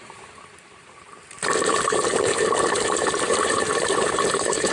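Pork curry boiling in a clay pot over a wood fire: a dense, steady bubbling with small pops and spits that starts suddenly about one and a half seconds in, after a faint stretch of quiet.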